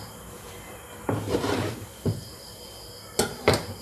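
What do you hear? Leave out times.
Scattered knocks and clatters of kitchen things being handled on a wooden table.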